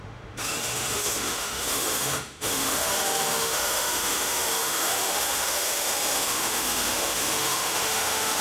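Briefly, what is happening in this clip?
Pneumatic air nibbler cutting a straight line in sheet steel, a noisy, steady rapid chatter.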